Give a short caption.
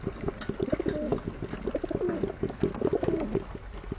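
Racing pigeons cooing in their transport crates, a steady run of overlapping low warbling coos, with a few sharp clicks here and there.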